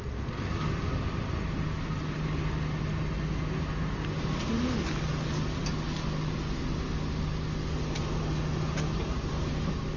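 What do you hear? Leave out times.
Steady engine drone.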